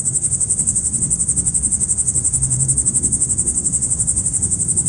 Summer night ambience near Moscow
Summer night near country house in Russia. Cicadas, planes overhead. July 2012
ZOOM H2n MS mode. Sorry I didn't cut the handling noise.
nature, cicadas, suburbs, ambience, summer, moscow, russia, night, insects, field-recording, plane